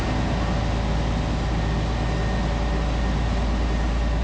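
Steady low drone of a party boat's engines running underway, heard inside the galley: an even hum with many steady tones that does not change.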